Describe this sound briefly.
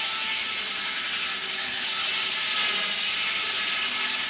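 Large circular head saw of a steam-tractor-powered sawmill, spinning with a rapid steady pulsing.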